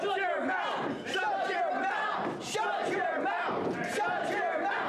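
Loud, continuous shouting: a man yelling into a handheld microphone, with the crowd shouting back.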